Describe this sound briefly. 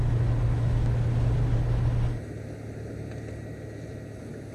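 Car running on the road.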